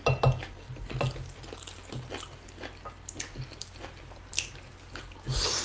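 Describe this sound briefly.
Close-up sounds of two people eating spaghetti in tomato sauce: soft chewing and slurping of noodles.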